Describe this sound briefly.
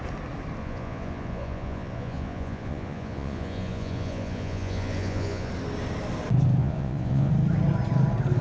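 City street traffic.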